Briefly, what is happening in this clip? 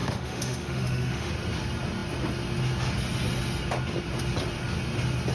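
Automated carton stacker on a factory production line running, with a steady machinery hum and a low tone that swells and fades. Sharp clicks and knocks from the mechanism come at irregular intervals.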